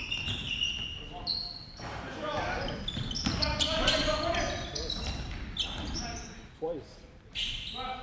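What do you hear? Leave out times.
Basketball bouncing on a hardwood gym floor as it is dribbled, a string of short knocks ringing in a large hall, with players' voices calling out during play.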